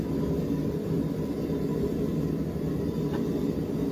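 Gas forge running flat out at about 30 PSI, the hottest it has been run: a loud, steady roar, which the smith calls absolutely screaming. A faint tick comes about three seconds in.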